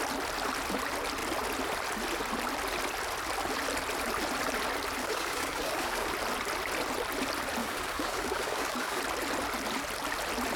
Soundscapes > Nature
A recording of water in a stream passing through a flume.
Re, flume, water, ambience, field, flowing, recording